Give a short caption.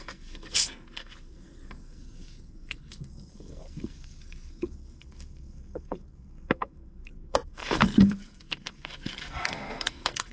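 Clicks, knocks and scraping of things being handled.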